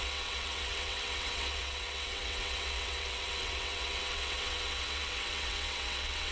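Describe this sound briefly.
Rans S-14 light aircraft's engine and propeller running steadily in cruise flight, a constant drone with even overtones and a hiss. A deep fluctuating rumble of wind buffets the microphone throughout.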